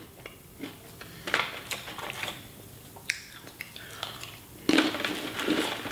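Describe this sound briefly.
Irregular crunching and crackling of crackers and cookies being eaten, with light clicks from a plastic Lunchables tray being handled.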